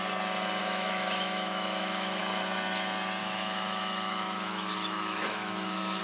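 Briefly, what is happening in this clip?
Remote-controlled crop-spraying helicopter flying low on a spraying run, its engine and rotor giving a steady drone of many tones.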